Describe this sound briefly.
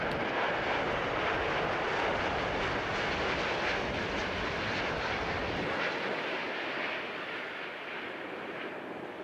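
Jet airliner on landing approach flying past.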